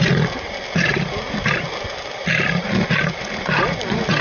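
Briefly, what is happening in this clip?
Male lion growling low at a kill, with spotted hyenas crowding him and giving many short high-pitched cries.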